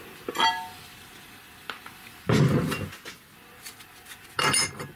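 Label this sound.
angle grinder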